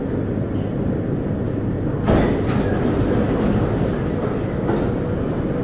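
MRT train's sliding passenger doors opening at a station stop: a sudden rush of noise about two seconds in, ending with a knock about five seconds in, over the steady low hum of the stopped train car.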